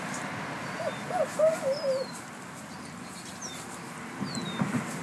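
Birds chirping in the background: thin, high, falling chirps scattered through, with a short low wavering call, like a coo, between about one and two seconds in.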